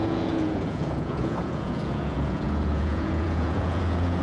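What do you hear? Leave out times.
A motor vehicle engine running with a steady low drone.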